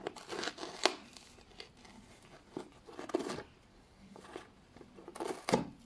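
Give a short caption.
Crinkling and tearing noises, as of paper or packaging being torn or crumpled, coming in irregular bouts with short pauses between them.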